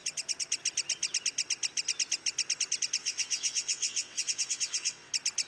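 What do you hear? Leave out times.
Black-headed sibia singing.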